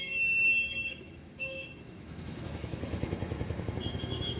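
A vehicle horn honks twice, a loud blast of about a second and then a short one, over steady street traffic noise. A fainter, higher horn sounds near the end.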